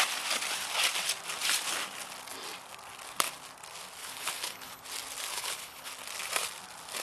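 Aluminium foil wrapping and plastic packaging crinkling and crackling in the hands as a present is unwrapped, with one sharp crackle about three and a half seconds in.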